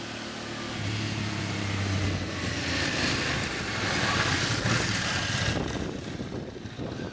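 Ducati S2R 1000 with its stock exhaust, the air-cooled V-twin driving past. The engine note builds as the bike approaches, is loudest about three and a half to four and a half seconds in as it goes by, then dies down and swells again near the end.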